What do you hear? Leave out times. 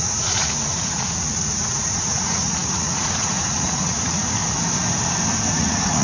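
Steady outdoor background noise.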